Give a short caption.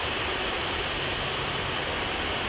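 Jet airliner engines running loud and steady.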